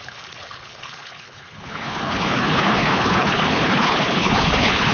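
Small mountain creek running and splashing over rocks, a steady rush of water. It is faint at first and swells in about two seconds in, then holds steady.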